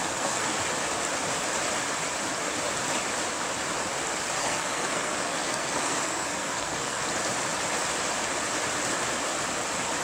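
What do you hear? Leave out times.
Steady rush of river water pouring through a small rapid.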